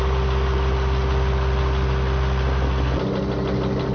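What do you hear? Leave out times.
Diesel engine of a CAT tracked skid steer running at idle.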